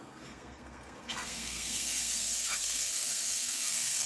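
Water from a Docol quarter-turn faucet starts gushing out about a second in as the supply valve is opened with the faucet already turned on, then runs in a steady stream into the sink.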